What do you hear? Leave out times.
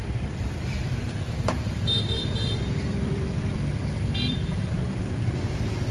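Steady low rumble of street traffic. A few short bursts of light, rapid clicking and one sharp click sound over it.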